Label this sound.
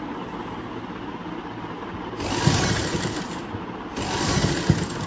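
sewing machine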